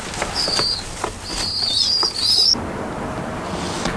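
Domestic pigeons in a wooden loft: several short, high, thin peeps with light rustles and clicks. About halfway through, the sound cuts to a quieter, steady outdoor background with a single click.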